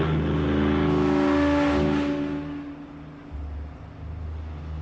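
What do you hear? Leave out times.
Drum feedback: miked drums feeding back through amplification into a sustained low drone.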